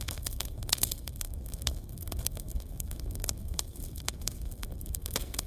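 Burning wood logs crackling: irregular sharp pops and snaps, several a second, over a low steady rumble of the flames.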